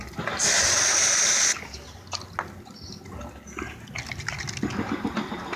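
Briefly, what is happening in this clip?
Aerosol whipped-cream can spraying in hissing bursts.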